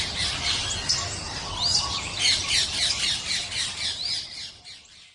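A flock of small pet parrots in an aviary chirping and squawking together, with many overlapping calls that fade out near the end.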